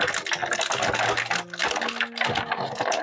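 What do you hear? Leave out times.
Action figure packaging being opened and handled: dense crinkling and crackling with many small clicks, broken by a few brief pauses.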